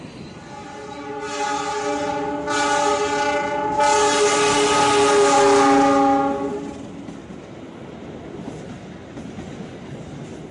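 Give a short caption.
KAI diesel-electric locomotive horns sounding over the rumble of passing trains.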